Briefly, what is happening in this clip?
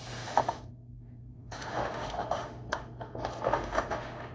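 Crinkling and rustling of packaging in four or five short bursts with sharp clicks among them, as a bag of shredded cheddar is opened and handled.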